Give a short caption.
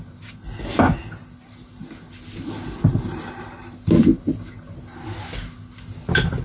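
Whole potatoes set down one by one into a roasting pan, knocking against the pan and each other.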